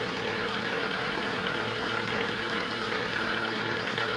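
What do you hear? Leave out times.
Cat 259D compact track loader's four-cylinder diesel engine starting.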